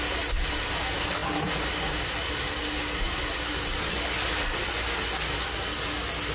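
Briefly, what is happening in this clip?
Kitchen tap running steadily into a stainless steel sink, a constant hiss of falling water.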